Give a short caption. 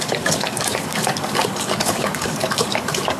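A dog lapping water from a plastic bowl.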